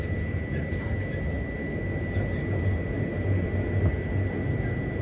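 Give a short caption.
Cabin of a moving fourth-generation S-train electric multiple unit: a steady running rumble from wheels and track.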